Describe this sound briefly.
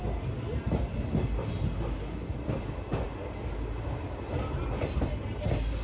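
Passenger train coaches running over the rails, heard close from an open coach doorway: a steady rumble with irregular clicks and knocks as the wheels cross rail joints and points, and a few brief faint wheel squeals.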